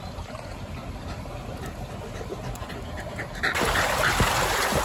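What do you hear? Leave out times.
Shiba Inu dogs whimpering and panting.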